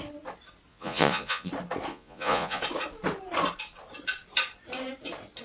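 Light clicks and rustling of small metal paper fasteners and card pieces being handled, with a dog whimpering now and then in the background.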